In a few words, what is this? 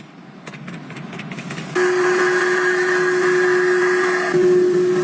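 window cleaning robot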